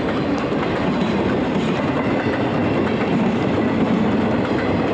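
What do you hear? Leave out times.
Loaded flatcars of a CSX freight train rolling steadily past: a continuous rumble and rattle of wheels on rail, with regular clicks as the wheels cross rail joints.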